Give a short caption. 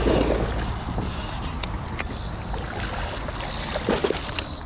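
Wind on the microphone over water sloshing and splashing beside a kayak as a hooked bass is brought to the boat, with a few sharp knocks and clicks of rod and gear handling.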